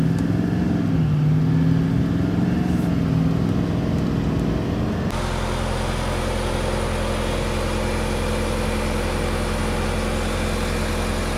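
Truck engine heard from inside the cab while driving, its note slowly rising and falling. After a sudden cut about five seconds in, a steady, unchanging engine idle.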